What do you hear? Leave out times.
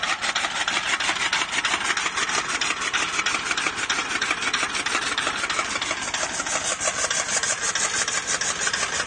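Tractor-driven flywheel chaff cutter chopping green fodder as it is fed in: a fast, steady rasping chop.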